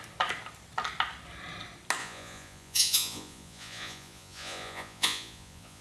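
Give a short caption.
Screwdriver working the mounting screw of a bicycle downtube shift lever: light, irregular metallic clicks and scrapes.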